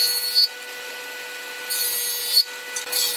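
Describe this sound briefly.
Table saw running with a steady whine.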